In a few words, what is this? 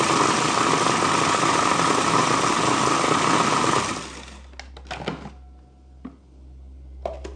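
food processor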